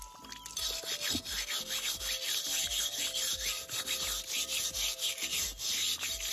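A hammered aluminium pot being scrubbed by hand, a scratchy rubbing of repeated back-and-forth strokes. It starts about a second in and stops shortly before the end.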